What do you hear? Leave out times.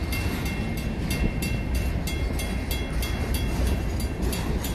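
Freight train of empty center-beam flatcars rolling steadily past, a continuous rumble and wheel noise on the rails. Over it, the grade crossing's WCH first-generation mechanical bell rings on without a break, sounding the warning while the crossing lights flash.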